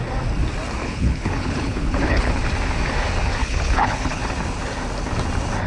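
Wind buffeting the microphone over the rumble of a Propain Tyee 29-inch enduro mountain bike rolling fast down a dirt trail, with a few small clicks and rattles from the bike.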